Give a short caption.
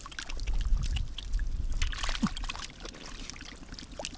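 Shallow muddy water sloshing and splashing in quick, irregular splashes over a low rumble.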